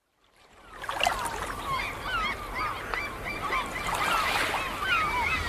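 A flock of birds calling: many short cries that rise and fall in pitch, several a second and overlapping, over a steady hiss. The calls start about half a second in.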